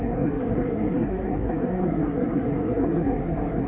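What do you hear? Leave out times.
Steady cabin drone of an Airbus A321 in flight: engine and rushing airflow noise heard from inside the cabin, even and unchanging throughout.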